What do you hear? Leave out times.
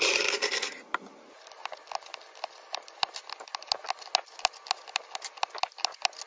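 Plastic MathLink cubes being handled. First comes a short rattling, rustling bout of plastic.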